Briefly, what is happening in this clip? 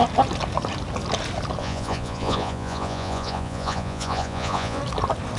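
Doberman eating ground raw meat from a stainless steel bowl: wet smacking, chewing and licking in a quick, irregular run of clicks and slurps.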